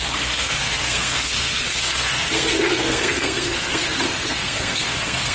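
Steady rain, with runoff water pouring off the roof edge in a stream.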